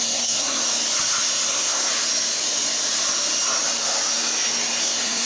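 DeWalt electric blower running steadily at full speed, a loud rush of air with a thin high whine, as it blows built-up dust out of a variable frequency drive's power module.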